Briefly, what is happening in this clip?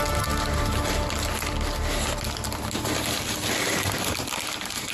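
Origami paper crinkling and crackling as a pleated, creased sheet is pressed and collapsed by hand: many small irregular crackles.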